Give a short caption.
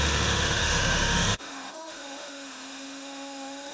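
Chicago Electric electric drill bit sharpener's small motor running with a steady buzzing whine as a drill bit is ground in its sharpening port.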